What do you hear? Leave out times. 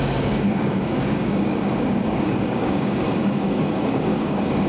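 Jet airliner's engines and rushing air heard from inside the cabin over the wing during landing.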